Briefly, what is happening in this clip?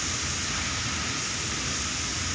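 Steady, loud hissing rush in a lacquer spray booth: a compressed-air spray gun spraying clear lacquer onto metal furniture frames, over the booth's running air and water.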